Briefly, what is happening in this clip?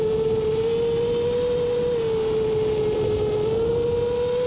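Electric motors and propellers of a drone whining in flight, recorded by the onboard camera.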